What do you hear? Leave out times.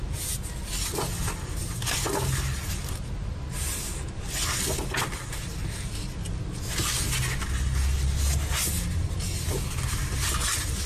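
Pages of a hardcover sketchbook being turned and smoothed by hand: irregular paper rustling and rubbing, with a few sharp clicks.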